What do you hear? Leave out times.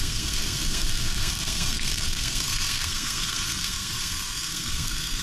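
Prawns and curry paste sizzling in a frying pan while being stirred.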